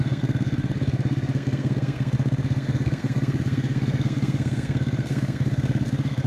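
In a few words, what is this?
motorcycle engine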